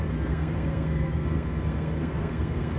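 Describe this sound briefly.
Airbus A319 cabin noise heard from a window seat over the wing in flight: a steady jet engine drone and rush of air with a constant low hum, unchanging throughout.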